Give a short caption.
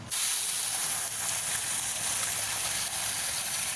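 Water spraying from a garden hose's pistol-grip nozzle.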